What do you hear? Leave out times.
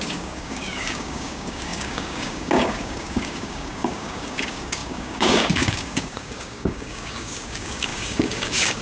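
An axe chopping firewood.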